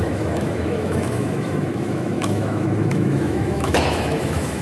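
Table tennis ball being struck during a rally: a few sharp taps of the celluloid ball off bat and table, the loudest about four seconds in, over a steady low hum of the hall.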